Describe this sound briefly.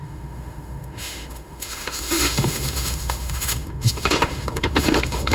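Paper being handled at a desk: rustling and crinkling.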